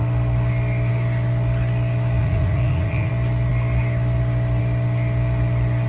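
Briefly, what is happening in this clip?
A steady electrical hum throughout.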